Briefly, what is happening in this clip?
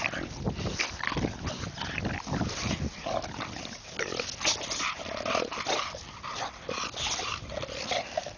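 English Bulldogs rolling on their backs in dry grass: crackly rustling and scraping of the grass, mixed with the dogs' own breathing and short vocal sounds.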